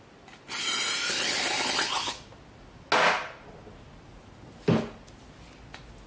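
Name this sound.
fuel injector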